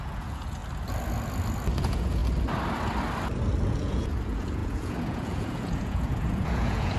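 Wind buffeting a phone's microphone during a bicycle ride, with tyre and road rumble underneath. The noise changes character abruptly a few times.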